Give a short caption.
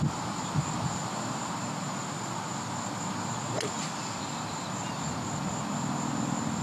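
Insects buzzing in a steady thin high drone.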